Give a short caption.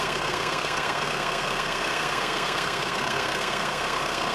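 Diesel truck engine idling steadily.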